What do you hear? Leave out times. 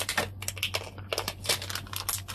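Small plastic packaging being handled: an irregular run of light clicks and crinkles as fingers work with the tiny embellishments.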